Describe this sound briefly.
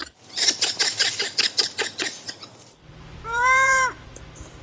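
Ring-tailed lemur calls.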